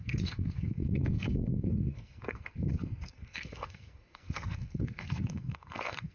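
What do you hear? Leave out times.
Footsteps crunching on loose river pebbles, with scattered sharp clicks of stone on stone.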